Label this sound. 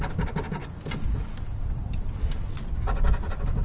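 scratch-off ticket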